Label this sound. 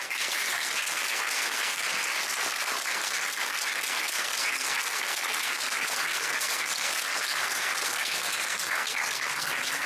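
applause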